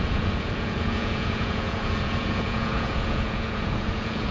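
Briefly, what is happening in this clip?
Case crawler dozer's diesel engine running as the machine drives on its steel tracks, with a steady clatter from the tracks.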